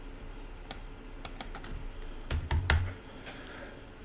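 Computer keyboard keystrokes and clicks: scattered single taps, then a quick cluster with a dull low thump about three seconds in.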